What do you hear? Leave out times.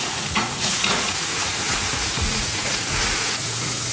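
A frying pan of mackerel being flambéed: a loud, steady hiss of sizzling and burning flame, with a few faint knocks.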